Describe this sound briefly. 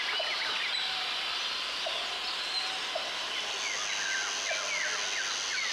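Busy chorus of many overlapping chirping and whistled bird calls.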